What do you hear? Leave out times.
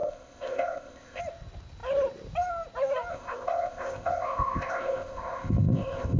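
Several beagle hounds baying in short, repeated calls that overlap one another: the pack giving tongue as it runs a rabbit's scent line.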